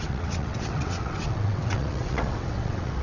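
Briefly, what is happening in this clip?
A long knife being honed on a sharpening steel.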